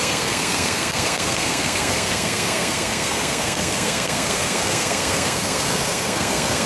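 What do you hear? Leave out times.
Highland river in spate, fast brown water rushing and churning over rocks in a steady, continuous rush.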